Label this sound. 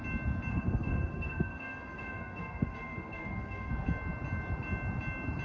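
crossing bell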